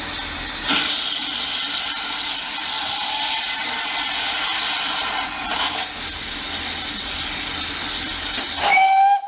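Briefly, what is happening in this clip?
Steam locomotive working an autocoach train.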